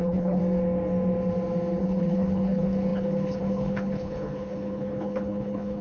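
Kintetsu 5211 series electric train motor car Mo 5261: a steady electrical hum with two held tones, getting gradually quieter.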